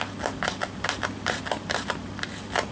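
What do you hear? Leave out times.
Linen sewing thread being pulled repeatedly through a folded leather pad of shoemaker's wax to coat it, giving quick, irregular rasping ticks and rubs over a steady low hum.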